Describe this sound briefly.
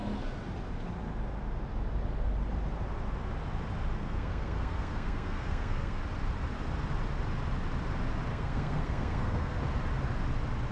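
City road traffic picked up by a camera mounted on the outside of a car: a steady rumble of engines and tyres from the car and the vehicles around it.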